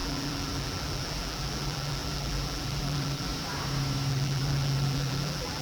"Round noon with plane, howling dog and bells in the time of COVID19" Soundscape
Chapter CXXVIII of Ascolto il tuo cuore, città. I listen to your heart, city
Thursday, August 27th, 2020. Fixed position on an internal terrace at San Salvario district Turin five months and seventeen days after the first soundwalk (March 10th) during the night of closure by the law of all the public places due to the epidemic of COVID19.
Start at 11:49 a.m. end at 00:11 p.m. duration of recording 30'00''
27 August, 11:49